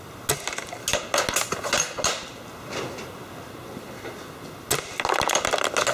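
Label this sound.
BB rifle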